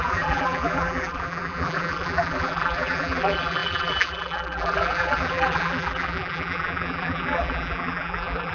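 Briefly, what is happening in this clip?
A motor vehicle engine idling steadily amid street traffic noise, with indistinct voices of a crowd talking.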